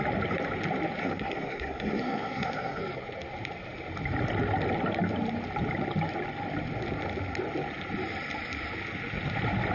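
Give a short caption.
Scuba diver breathing through a regulator, heard through an underwater camera housing.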